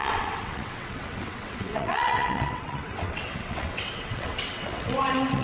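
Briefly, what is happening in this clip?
Horse cantering on a sand arena, its hoofbeats a soft, uneven drumming, with a voice calling out a few short times.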